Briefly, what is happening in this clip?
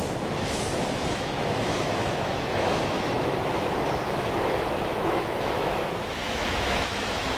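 Electric-hauled freight train of container wagons passing at speed: a loud, steady rumble of steel wheels on the rails.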